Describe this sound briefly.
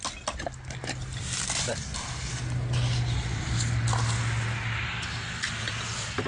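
Wet cement being scraped and smoothed by hand along the base of a cinder-block wall.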